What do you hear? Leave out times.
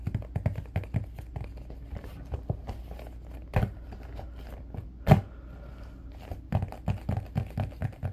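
Fingertips and nails tapping and scratching rapidly on the panels of a small soccer ball, a dense run of light taps with a few sharper, louder ones.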